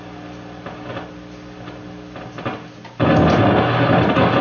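Zenith 10S464 console tube radio's loudspeaker giving a faint steady low hum. About two and a half seconds in, a sudden loud burst of crackling static starts, which the repairer puts down to dirty switches.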